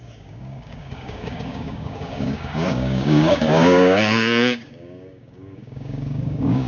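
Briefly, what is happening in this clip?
Enduro dirt bikes revving.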